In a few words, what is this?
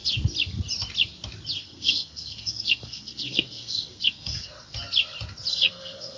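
bird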